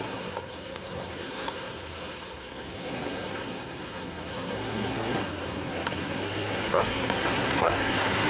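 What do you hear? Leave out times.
Jeep Wrangler driving slowly along a dirt trail.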